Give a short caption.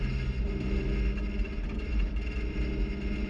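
Raspy GM Quad 4 inline-four race engine heard from inside the cabin, running hard at racing speed, its pitch repeatedly rising under acceleration and dropping as the throttle is lifted.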